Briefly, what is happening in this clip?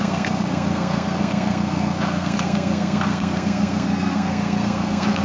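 Lancia Delta HF Integrale Evo II's turbocharged four-cylinder engine idling steadily.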